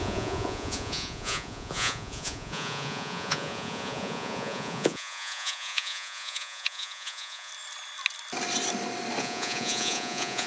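Titebond III wood glue squeezed from its plastic squeeze bottle onto pine 2x4s: soft squishing and rubbing of the nozzle against the wood, with a few light clicks and knocks. The background noise changes abruptly twice.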